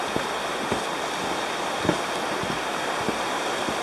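Steady rush of the Azusa River flowing below, with footsteps knocking on the wooden deck of a suspension bridge, roughly two steps a second.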